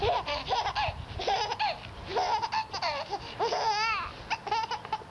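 A small child laughing: a string of short, high-pitched laughs with a wavering giggle about halfway through.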